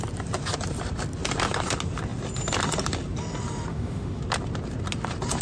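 Paper banknotes crinkling and rustling in the hand, with a run of small sharp clicks, as a ¥1000 note is pushed into a vending machine's bill slot.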